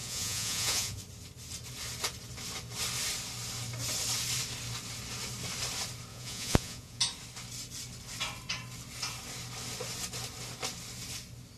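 Clothing rustling and a disposable diaper's plastic cover crinkling as shiny shorts and track pants are pulled and adjusted at the waist, with a sharp click about six seconds in, over a low steady hum.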